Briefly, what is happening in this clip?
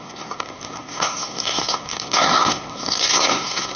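Plastic shrink-wrap being torn and peeled off a Blu-ray case: crinkling and tearing in several bursts.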